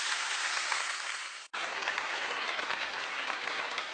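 Audience applauding, an even patter of many hands clapping. A little under two seconds in it cuts out abruptly for an instant and resumes.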